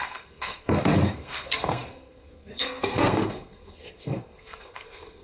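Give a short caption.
Metal pots and kitchen utensils being handled: a series of clanks and knocks with short ringing.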